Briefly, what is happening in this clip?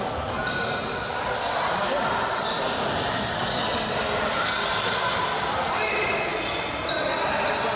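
A basketball bouncing repeatedly on a hardwood gym floor, with a steady murmur of players' and spectators' voices echoing in a large hall.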